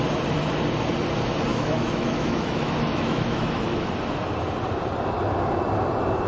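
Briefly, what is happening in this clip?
Jet engines of a Boeing 737-800 on the runway.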